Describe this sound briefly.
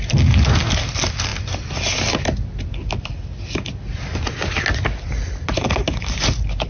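Paper pages of a CD booklet being turned and handled.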